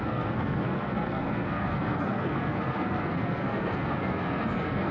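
Pacific Coast Shay #2 geared steam locomotive working in the distance, not yet in sight, heard as a steady rushing sound without separate exhaust beats.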